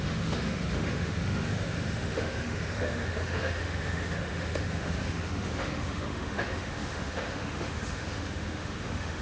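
Steady low rumble of vehicle noise, with a few faint scattered clicks.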